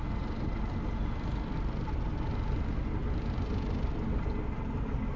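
Motorboat engine idling with a steady low rumble.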